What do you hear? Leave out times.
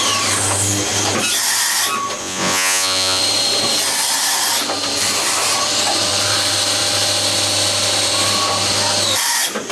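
CNC machining centre cutting a brass fitting: spindle whine and tool cutting noise with coolant and chip spray. Whining tones start, stop and glide as the tool moves, among repeated short bursts of hiss.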